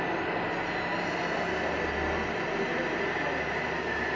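Steady whirring of a radio-controlled model's electric hydraulic pump and motors as the loader raises and tips its bucket over the dump truck's bed, with a thin high whine that grows louder near the end.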